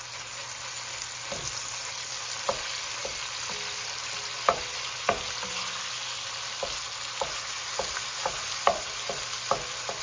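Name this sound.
frying meat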